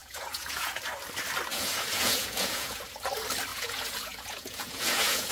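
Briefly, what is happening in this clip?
Water trickling and splashing, an uneven rushing noise that drops away briefly a few times.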